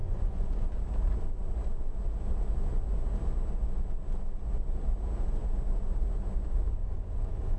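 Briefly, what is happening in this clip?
Toyota LandCruiser 200 Series being driven: a steady low engine hum over road rumble.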